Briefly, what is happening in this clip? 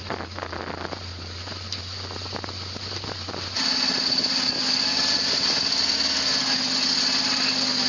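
Off-road vehicle engine droning steadily while driving a snowy trail, heard from in the vehicle with wind rumbling on the microphone.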